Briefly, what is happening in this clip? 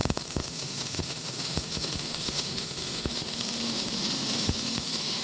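Stick (MMA) welding arc from an iBELL IBL M250-104 inverter welder: it crackles with sharp pops as the arc is struck.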